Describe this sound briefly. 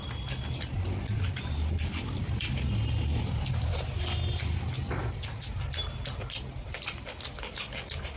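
Close-miked chewing of rice and mashed green-pea bhorta, with many quick, irregular wet mouth clicks and smacks, over a steady low hum.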